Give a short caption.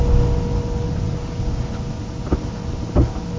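Inside the cabin of an electric Toyota Previa conversion driving slowly on snowy roads: a low rumble of the rolling car under a faint steady high whine.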